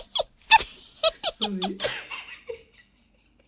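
A woman laughing hard, about five rapid bursts a second, with a short "sorry" spoken through the laughter about one and a half seconds in. The laughter dies away about two and a half seconds in.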